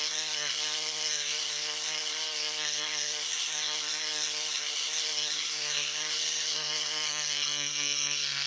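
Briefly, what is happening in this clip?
P.A.W. 1.49 cc two-stroke model diesel (compression-ignition) engine running at high speed, about 17,000 rpm, with a steady buzzing note. Its pitch dips briefly and recovers a few times as the compression screw is adjusted.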